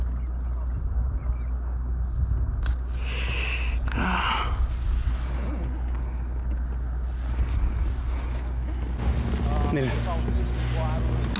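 Steady low wind rumble on the microphone over open water, with a short scuffling noise about three and a half seconds in while a small bass is handled in the kayak. A man says a word near the end.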